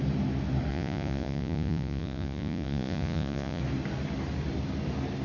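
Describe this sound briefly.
Twin turboprop engines of a CN-235-220 military transport (General Electric CT7-9C) running: a steady, layered low drone.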